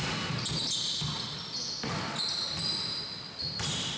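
A basketball bouncing, with players' footsteps on the court during live play, heard as repeated thumps.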